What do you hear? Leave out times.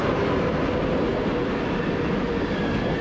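A train running through a station with a steady, heavy rumble.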